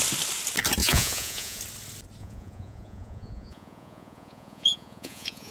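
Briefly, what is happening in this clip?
Folding pruning saw cutting through a moss-covered branch in quick, even back-and-forth strokes, with a few brief pauses.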